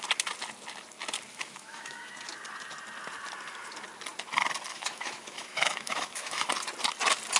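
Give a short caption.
Hoofbeats of a ridden sorrel Thoroughbred mare trotting and cantering on gravel, a quick run of sharp strikes on the stones that swells as she passes close and fades as she moves away.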